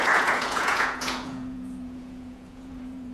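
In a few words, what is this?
audience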